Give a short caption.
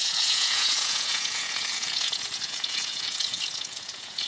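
Bolani flatbread shallow-frying in hot oil in a cast-iron pan, a steady sizzle with scattered small pops.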